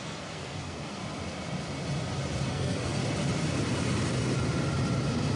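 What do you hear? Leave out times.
JR Hokkaido Series 733-3000 electric train with Mitsubishi IGBT VVVF inverters pulling into a station.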